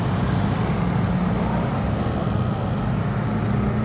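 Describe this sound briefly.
Motorcycle riding in traffic: a steady low rumble of wind on the microphone with the bike's engine running underneath.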